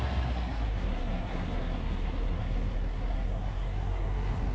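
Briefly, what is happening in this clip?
Car driving on a wet road: a steady low engine drone under tyre noise.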